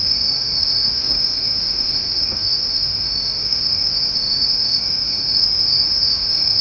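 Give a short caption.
A steady, high-pitched trill that goes on without a break.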